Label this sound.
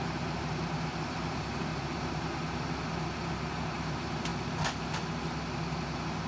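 garbage truck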